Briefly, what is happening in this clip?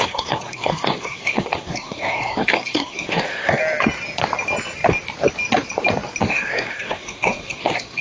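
A flock of sheep bleating several times, with bells clinking and many short clicks and knocks.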